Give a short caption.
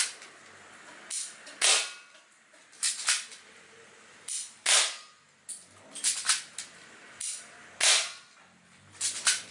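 Airsoft gun firing a rapid string of BBs at an aluminium beer can: about two dozen sharp pops at irregular intervals, the can denting as it is hit.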